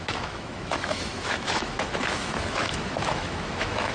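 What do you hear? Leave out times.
Footsteps of two men walking: a run of short, uneven steps over a steady background hiss.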